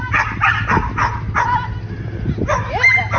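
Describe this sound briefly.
A dog barking and yipping in repeated bursts through the run.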